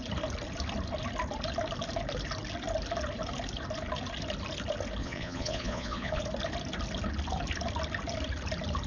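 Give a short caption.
Aquarium water trickling and bubbling steadily, with many small pops and splashes.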